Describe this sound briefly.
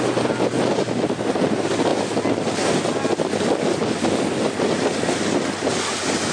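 Sea water splashing and rushing against the hull of a moving inflatable boat, with wind buffeting the microphone.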